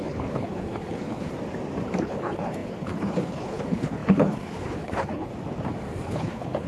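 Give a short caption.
Wind buffeting the microphone over choppy water lapping at a small open boat.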